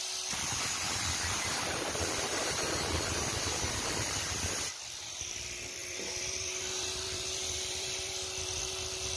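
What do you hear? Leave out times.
Angle grinder with a cutoff wheel cutting through the thin steel wall of an empty refrigerant cylinder: a loud, steady grinding.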